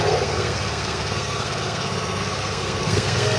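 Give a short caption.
Cub Cadet Tank zero-turn mower's 24-horsepower Honda engine running steadily under load as it mows and bags grass, over a hiss from the cutting deck and bagger.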